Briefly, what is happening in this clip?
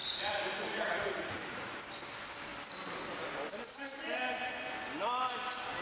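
Live sound of an indoor basketball game: sneakers squeaking on the gym floor, the ball bouncing and players calling out, all echoing in a large hall.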